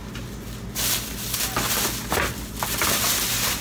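Thin plastic grocery bag rustling and crinkling as items are pulled out of it, with a few sharper crackles; it starts about a second in.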